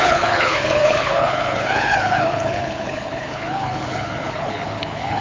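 Parrot Swing mini drone's propellers whining as it flies in quadcopter mode, the pitch wavering up and down as the motors work against gusty wind.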